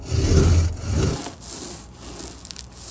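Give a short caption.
Hand sanding with a sanding sponge on a primed panel: repeated back-and-forth scrubbing strokes.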